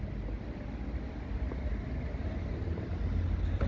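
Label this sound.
traffic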